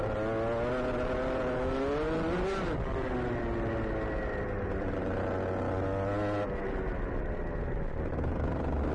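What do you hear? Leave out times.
Rotax Junior Max 125 cc two-stroke kart engine at racing speed, heard from the kart itself: its pitch climbs steadily along the straights and drops sharply under braking for the corners, several times over.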